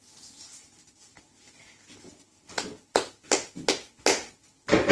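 Hands clapping: five sharp claps, about three a second, followed near the end by a half-second rush of noise.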